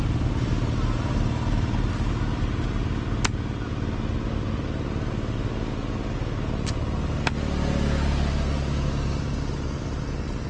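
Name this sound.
vehicle engine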